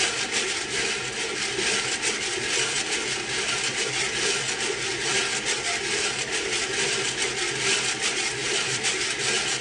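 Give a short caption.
Coffee beans tumbling inside a hand-cranked stainless-steel drum roaster turning over a gas burner: a loud, dense, steady rattle late in the roast, when the beans are smoking.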